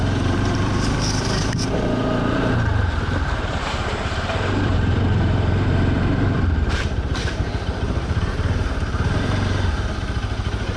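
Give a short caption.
Motorcycle engine running while riding, with road and wind noise over the camera microphone.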